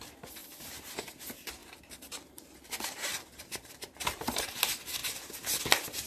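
A vinyl single and its card sleeve being handled: irregular rustling and scraping of paper and card with scattered light taps, busiest about four seconds in and peaking again shortly after.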